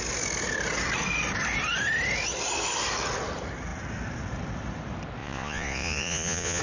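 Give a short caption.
Small electric RC cars driving past on wet asphalt: motor and gear whine rising and falling in pitch, with tyre hiss.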